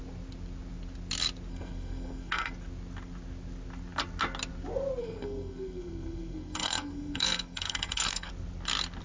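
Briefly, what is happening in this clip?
3/8-inch ratchet socket wrench clicking in short bursts as the differential fill plug is turned in and tightened.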